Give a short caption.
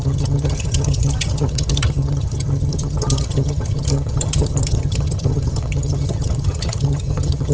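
Fire crackling: scattered sharp pops and snaps over a steady low rumble.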